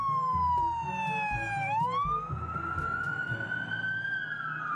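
Police car siren wailing in a slow cycle. The pitch falls over about two seconds, climbs back up, then starts falling again near the end.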